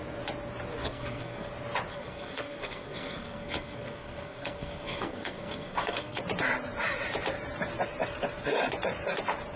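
A goldfinch tapping its beak against window glass, pecking at its own reflection. The taps come singly every second or so at first, then in quicker clusters in the second half.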